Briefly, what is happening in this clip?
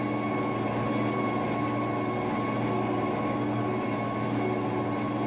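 International Harvester 3588 2+2 tractor's six-cylinder turbo-diesel running steadily under load while pulling a disc through corn stubble, with a steady whine over the engine.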